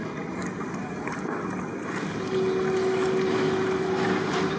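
Hands squelching through a big aluminium pot of wet, spice-marinated chicken pieces as they are mixed. A single sharp tap comes about one and a half seconds in, and a steady low hum comes in about halfway.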